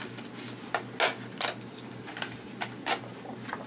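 Clicks and taps from handling a Blu-ray steelbook case and its packaging: about seven separate sharp clicks spread over a few seconds, the loudest about a second in.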